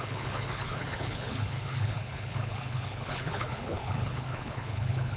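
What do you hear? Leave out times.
Small motorcycle engine running steadily as it pulls a passenger sidecar along a road, its low drone shifting with the throttle.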